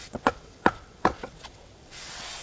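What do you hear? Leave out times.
Wooden mallet striking a wood chisel, cutting into a green log.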